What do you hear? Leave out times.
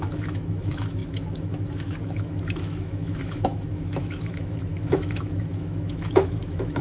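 Raw chicken being stirred through a wet yogurt-and-spice marinade: scattered wet squelches and clicks, over a steady low hum.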